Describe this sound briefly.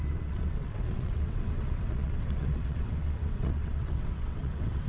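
Steady low rumble of a vehicle driving in road traffic.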